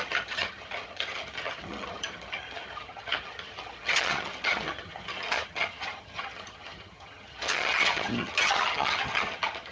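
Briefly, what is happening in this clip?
Stiga rod hockey game in play: plastic rods sliding and spinning, the players and puck clacking against each other and the boards in irregular bursts of clicks, with a couple of quieter stretches.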